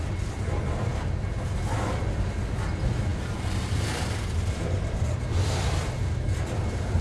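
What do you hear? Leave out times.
Freight cars of a passing manifest train, covered hoppers and an autorack, rolling by close at hand: a steady low rumble of steel wheels on rail, with occasional brighter rattling surges.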